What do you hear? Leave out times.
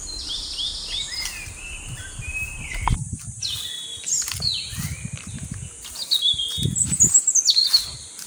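Small birds chirping and calling in short repeated phrases, over a steady high insect buzz, with low thuds and rustles of footsteps through the undergrowth.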